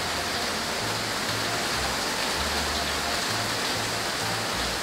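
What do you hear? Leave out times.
Steady heavy rain falling, an even hiss of water.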